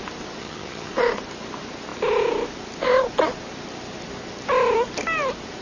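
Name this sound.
cat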